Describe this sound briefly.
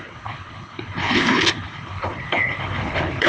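A spoon stirring thick chickpea curry in a steel pan, scraping through it and knocking against the pan.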